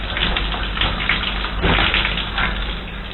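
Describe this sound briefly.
Light knocks and rattles of a wire birdcage being handled.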